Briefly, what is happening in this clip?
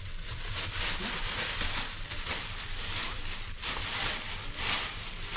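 Continuous rustling, crackling noise that swells and fades irregularly, with a steady low hum underneath.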